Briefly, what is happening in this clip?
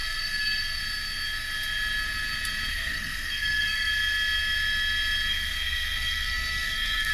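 Helicopter in flight, heard from on board: a steady high turbine whine of several fixed tones over a low rumble.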